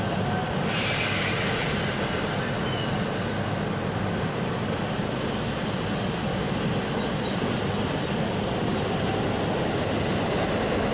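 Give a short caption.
JR Central 313-series electric train pulling out of the station, a steady running rumble of motors and wheels.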